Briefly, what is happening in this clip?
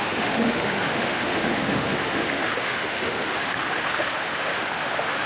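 Steady rush of water.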